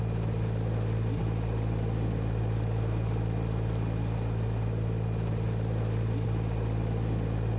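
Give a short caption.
Fishing boat's engine running steadily.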